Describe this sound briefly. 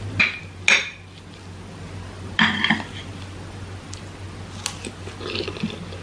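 Metal spoon clinking and scraping against a ceramic plate as it cuts into a soft soufflé omelette: a few sharp clinks.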